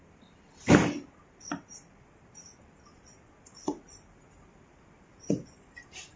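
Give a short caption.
A thin steel vent wire being pushed into the rammed moulding sand of a sand-casting mould, making irregular short taps and scratches.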